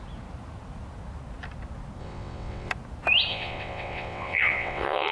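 Nightingale singing. About halfway in comes a rising whistled note held for a moment, then a sharp short note, and near the end a loud, dense, rattling phrase.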